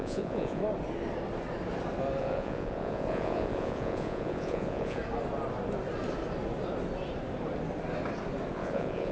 Tractor Show at The 3 Counties Showground, Malvern, UK - Show
This crowd is inside a series of large hangers for the exhibition of tractors and farm equipment.
MixPre 6 II with 2 x Sennheiser MKH 8020s.
England, United Kingdom, 3 August 2019, 11:35